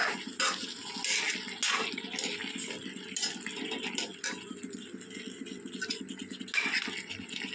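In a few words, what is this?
cooking pan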